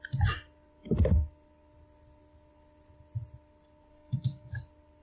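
A few separate computer mouse and keyboard clicks as text is copied and pasted, the loudest about a second in and softer ones near the end, over a faint steady electrical hum.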